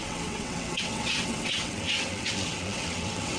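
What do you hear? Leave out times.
Steady noisy background hum of a convenience store beside its drinks fridges.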